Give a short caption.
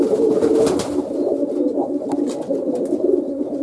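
Domestic pigeons cooing without pause, several birds overlapping into a steady low burbling, with a few brief rustles in between.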